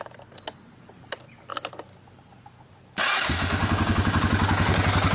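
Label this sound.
ATV engine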